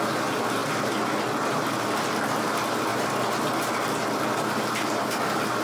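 Jacuzzi whirlpool tub running: its pump and jets churning the bathwater with a steady rush.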